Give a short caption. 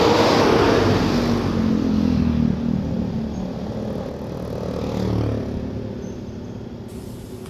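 Motorcycle riding noise on a town road: the bike's engine running under wind and tyre rush.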